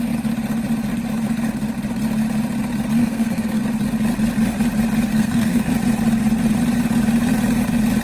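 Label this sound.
radial engine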